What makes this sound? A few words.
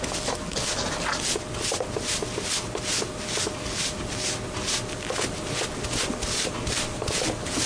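cat brushing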